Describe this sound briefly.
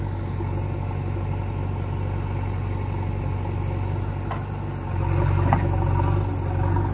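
Heavy diesel engine running at low revs.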